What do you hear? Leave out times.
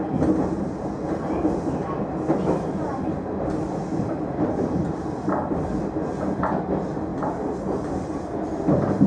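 Diesel railcar running along the track, heard from inside the car: a steady running hum with wheel clicks over the rail joints.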